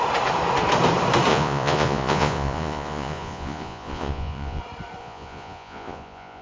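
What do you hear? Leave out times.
Hiroshima Electric Railway tram passing.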